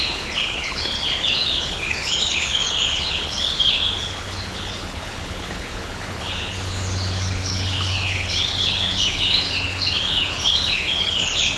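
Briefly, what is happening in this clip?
Wild songbird singing.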